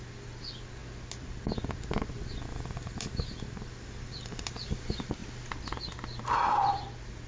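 A Redheads wooden match burning down, with faint scattered crackles and a sharper click about a second in. Near the end comes a short breathy puff as the match is blown out. Faint bird chirps sound in the background.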